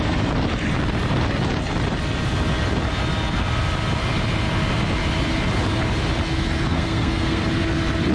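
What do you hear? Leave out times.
Suzuki GSX-R1000 K5 inline-four engine running while the bike is ridden, with wind rushing over the microphone.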